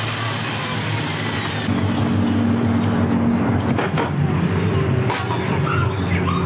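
A claw hammer drives a small nail into the wooden picture frame's corner with several sharp taps in the second half. Under them a steady engine-like hum runs throughout and is the loudest sound.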